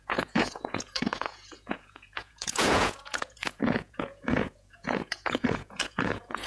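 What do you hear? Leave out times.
A person chewing crunchy food right at a headset microphone.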